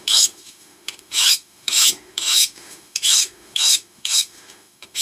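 Steel edge of a Buck fixed-blade knife scraped in quick strokes along a Victorinox ceramic honing rod, about two strokes a second. The knife is being honed to bring a dulled edge back.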